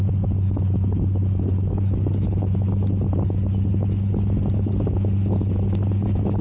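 Four-wheel-drive vehicle driving on a sand track: a steady engine drone with a low hum, and many small knocks and rattles from the ride.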